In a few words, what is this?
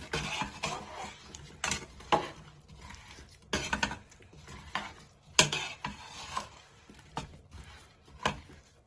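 pot stirring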